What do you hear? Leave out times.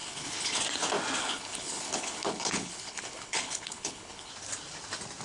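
Footsteps on wooden decking and fern fronds rustling: an irregular patter of light clicks over a soft hiss.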